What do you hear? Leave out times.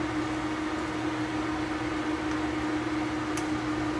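Steady electrical hum with a constant low tone from a glass-top electric cooktop running under a pot of boiling broth.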